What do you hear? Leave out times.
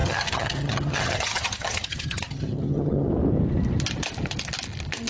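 Car tyre rolling over and crushing pink plastic toys: a run of sharp cracks and crunches over a low rumble from the tyre.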